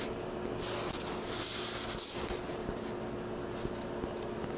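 Steady low background hum with a few light clicks and a brief hiss about two seconds in.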